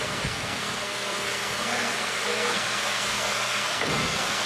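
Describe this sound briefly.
Electric RC buggies running on an indoor dirt track: a steady high whir.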